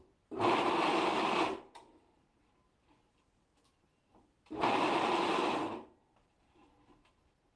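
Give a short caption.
Drill press bit cutting into the holes of an aluminium plate, cleaning them up one after another.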